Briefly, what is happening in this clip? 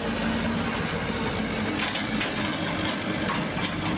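Diesel engines running steadily: dump trucks idling close by and a Hitachi excavator digging and loading fill soil.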